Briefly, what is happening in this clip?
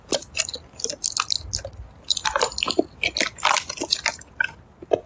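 Irregular close-up clicks, taps and rustles of a smartphone being handled and tapped.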